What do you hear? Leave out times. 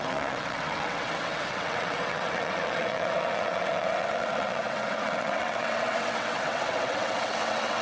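Tatra 813 trial truck's diesel engine working hard as the truck crawls across a steep slope.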